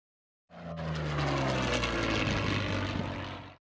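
Propeller-driven piston aircraft passing by, its engine note falling in pitch as it goes past. It comes in sharply under a second in and cuts off suddenly just before the end.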